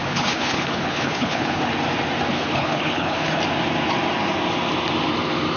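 Engine idling steadily: a low, even hum with a few light clicks about half a second in.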